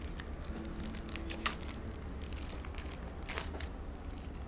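Foil trading-card pack (2023 Select UFC Hobby) being torn open and crinkled by hand. A run of sharp crackles and rips, loudest about one and a half seconds in and again about three and a half seconds in.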